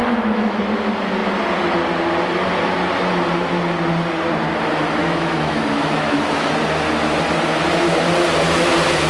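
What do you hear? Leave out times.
Super Farm pulling tractor's turbocharged diesel engine running hard under full load as it pulls the sled.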